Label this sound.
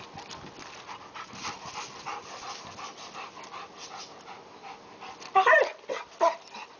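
dog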